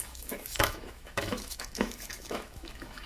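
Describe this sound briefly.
Close-up chewing of fried, hot Cheeto–crusted food: a run of crisp crunches.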